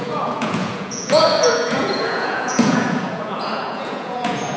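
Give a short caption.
Youth basketball game in a gymnasium: a basketball bouncing on the hardwood floor, sneakers squeaking in short high chirps, and players and spectators shouting, all echoing in the large hall.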